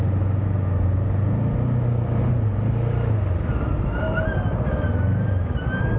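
Honda CB500X's parallel-twin engine running at a steady road speed under a continuous low rumble of road noise.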